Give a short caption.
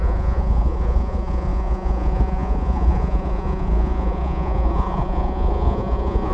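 Wind rumbling on a helmet-mounted GoPro's microphone, with a steady low mechanical hum underneath and a few light knocks.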